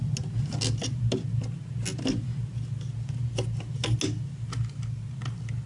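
Small irregular clicks and taps of rubber bands being stretched onto the plastic pegs of a Rainbow Loom, with a sharper click about two-thirds through, over a steady low hum.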